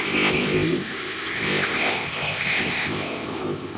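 Jet ski engine running with its pitch swinging up and down about twice a second, over a hiss of water spray.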